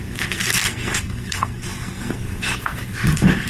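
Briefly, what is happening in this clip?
Pages of a paper LEGO instruction booklet being turned by hand: faint, scattered paper rustles and flicks.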